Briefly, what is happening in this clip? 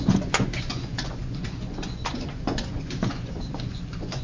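Irregular clicks and clacks of plastic chess pieces being set down and a chess clock being pressed during fast blitz play, over a steady low hum.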